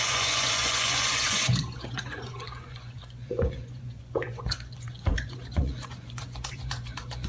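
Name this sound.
faucet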